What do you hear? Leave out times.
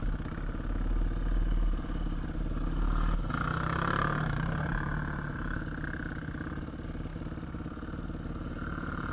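Yamaha YZ250F motocross bike's four-stroke single-cylinder engine revving up and down repeatedly as it accelerates over loose gravel, heard from the rider's helmet with wind rumbling on the microphone.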